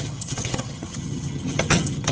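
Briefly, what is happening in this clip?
Scattered knocks and clatter of gear being handled in an aluminium boat, with the rustle of a rope line being coiled by hand.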